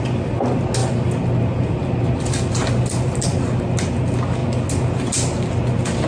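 Crab-leg shells being cracked and pulled apart by hand: scattered sharp cracks and clicks, the loudest about two-thirds of a second in, over a steady low hum.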